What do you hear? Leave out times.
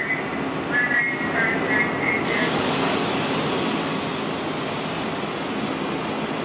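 R62-series New York City subway train standing in the station with its ventilation and compressors humming steadily.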